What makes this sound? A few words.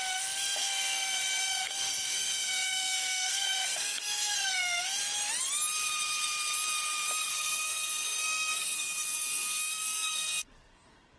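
orbital sander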